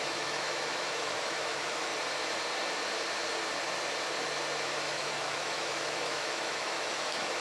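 Steady, even hiss of room background noise with a faint low hum and no distinct events.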